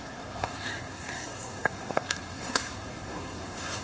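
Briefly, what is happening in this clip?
Scattered sharp crackles and pops from a wood fire under a pan.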